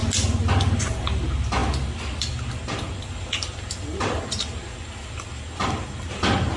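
Grilled giant river prawn being pulled apart by hand and eaten: irregular small clicks and crackles of shell and head breaking, with soft wet chewing, over a steady low hum.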